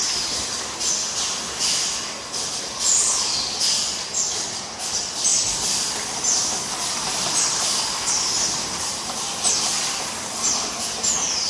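Automatic jar filling and capping line running: a steady mechanical hiss with repeated short, high-pitched squeaks that fall in pitch, about one every second.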